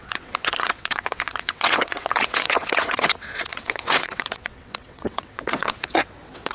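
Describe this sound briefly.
Plastic snack-chip bag crinkling loudly in irregular bursts as it is handled.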